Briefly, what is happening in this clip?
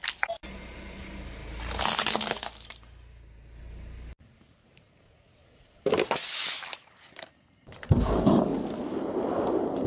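Car tyre crushing a series of objects.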